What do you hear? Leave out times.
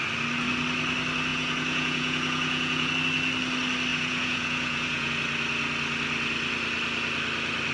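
Food processor motor shredding a potato through its shredding disc, running steadily with a constant whine.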